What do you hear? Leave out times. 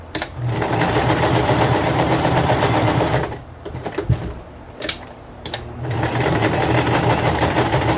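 Electric sewing machine stitching through a paper collage card. After some quiet handling it runs in three bursts.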